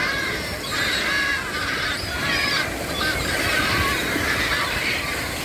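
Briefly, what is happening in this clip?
A large flock of gulls calling, many short harsh calls overlapping without pause, over the steady wash of small waves breaking on the beach.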